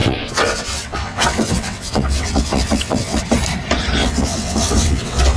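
A cloth wet with degreaser rubbing and scrubbing over the painted steel of a car's engine bay, in short, irregular scraping strokes with small knocks, over a low steady rumble.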